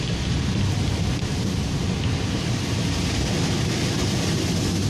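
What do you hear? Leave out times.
Heard from inside the cab of a vehicle driving on a rain-soaked road: a steady hiss of tyres on wet pavement and rain, over a low engine rumble.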